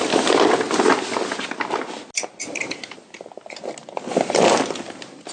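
Plastic sheeting crinkling and rustling as it is unfolded and laid flat on a plastic-covered floor, loudest about half a second in and again near four and a half seconds in.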